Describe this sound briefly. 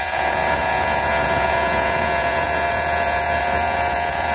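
80cc Wildcat PK80 two-stroke bicycle engine running at riding speed with a high buzz.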